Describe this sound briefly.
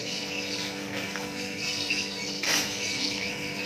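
Scissors snipping a few times into a parcel.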